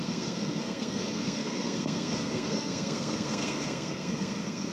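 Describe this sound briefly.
Freight train cars rolling steadily past: a continuous rumble and rattle of steel wheels on rail, with three short sharp clacks.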